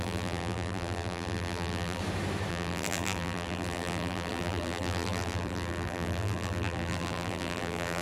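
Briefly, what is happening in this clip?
Freight train of covered hopper cars rolling past at speed: a steady loud rumble with wheel clatter over the rail joints.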